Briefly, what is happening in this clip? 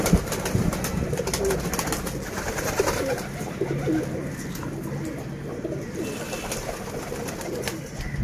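Domestic pigeons cooing while others bathe in a shallow tray of water, splashing and flapping their wings in quick irregular bursts.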